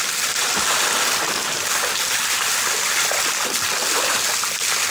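A person swimming in a pool, arms and legs splashing the water steadily close by.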